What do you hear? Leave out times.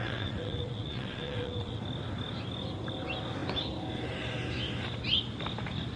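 Insects chirping outdoors: a steady, evenly pulsing high trill that runs on without a break.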